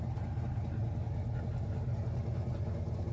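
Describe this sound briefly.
1964 Chevrolet C10 panel truck's engine idling steadily, heard at the back of the truck near its exhaust.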